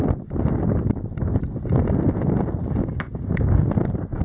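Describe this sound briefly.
Wind buffeting the microphone in a steady rumble, with spells of a fly reel's ratchet clicking as line is reeled in and given to a hooked sea trout.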